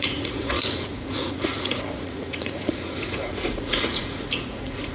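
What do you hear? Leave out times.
Close-miked chewing of raw honeycomb.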